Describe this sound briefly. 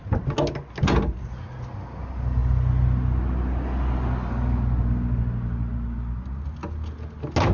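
Clunks and knocks from handling the cab of a 1979 Dodge W200 Power Wagon Club Cab: several sharp thunks and rattles.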